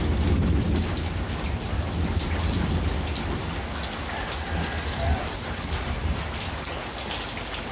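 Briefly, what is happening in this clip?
Steady rain falling, with individual drops ticking sharply over the hiss of the downpour.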